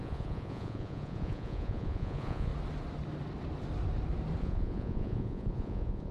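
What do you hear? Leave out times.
Cigarette Tirranna speedboat's outboard engines droning low as the hull runs through choppy inlet waves, with a steady rush of spray and surf. Heavy wind buffets the microphone.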